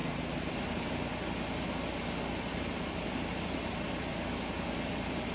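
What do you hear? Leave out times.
An engine running steadily at constant speed, under the hiss of water spraying from a hose wand onto an asphalt shingle roof.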